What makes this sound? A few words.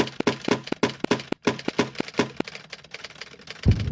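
soundtrack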